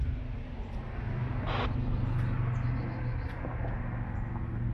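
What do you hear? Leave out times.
Road traffic noise: a steady low engine hum under a swelling rush of passing vehicles.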